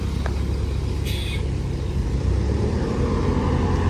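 Coach bus's diesel engine running at low revs as the bus creeps forward over a rough, stony dirt road, a steady low rumble that grows a little louder near the end. A brief hiss sounds about a second in.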